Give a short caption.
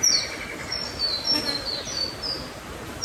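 Small forest birds twittering in short, high-pitched chirps throughout, faint overall.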